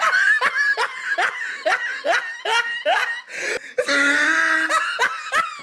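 A person laughing hard in quick repeated rising bursts, about three a second, breaking into a longer held laugh past the midpoint.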